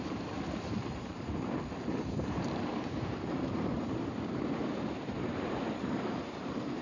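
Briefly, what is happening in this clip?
Steady rush of wind buffeting the microphone of a camera moving down a groomed ski slope, with the scraping hiss of sliding over packed snow underneath.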